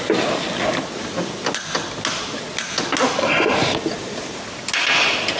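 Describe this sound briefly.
Irregular clicks and metallic knocks of hand tools working on the engine while the timing belt tensioner is being set, a few of the knocks ringing briefly.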